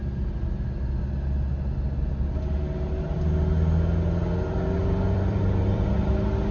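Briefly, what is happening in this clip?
PX Ford Ranger's turbo-diesel engine pulling at wide-open throttle from about 50 km/h on the stock turbocharger, heard from inside the cab.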